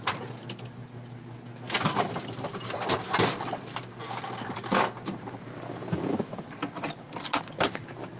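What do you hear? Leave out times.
1985 Club Car electric golf cart rolling slowly.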